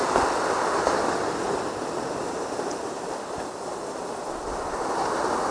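Ocean surf washing onto the beach in a steady rush that eases off around the middle and builds again near the end.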